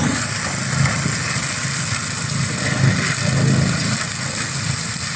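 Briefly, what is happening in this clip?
Tractor engine running under load while it drives a forestry mulcher, whose rotor shreds brush and saplings.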